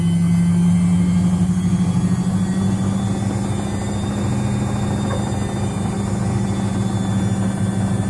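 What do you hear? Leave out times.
Luxor WM 1042 front-loading washing machine in its spin cycle with an unbalanced load.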